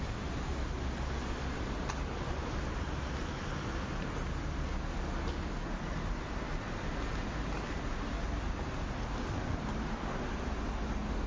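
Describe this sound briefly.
Steady road traffic rumble from the highway overhead and the road beside the footpath, heard inside a concrete underpass.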